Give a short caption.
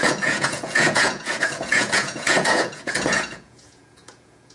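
Handmade wooden rabbet plane cutting along the edge of a board in quick repeated strokes, each a short scraping rasp as the blade takes a shaving.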